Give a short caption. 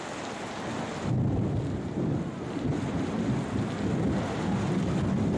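Steady rain falling.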